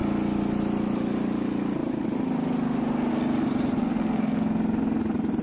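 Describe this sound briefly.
Kohler Magnum 8 single-cylinder engine on a Troy-Bilt Horse rototiller running steadily on a newly replaced fuel pump, after a no-start caused by a bad pump.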